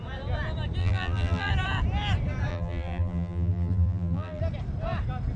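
Players' voices shouting and calling across a football pitch during play, several calls overlapping, over a steady low rumble.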